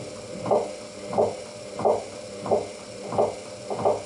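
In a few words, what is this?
washing machine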